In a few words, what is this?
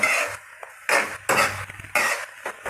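spatula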